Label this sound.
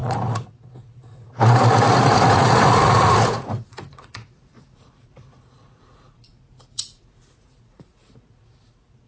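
sewing machine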